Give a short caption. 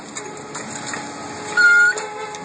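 Car horns honking in a queue of traffic.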